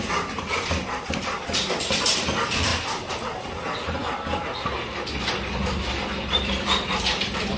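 Labrador retriever whimpering and panting softly while being held, with scattered handling clicks. A low steady hum comes in about halfway through.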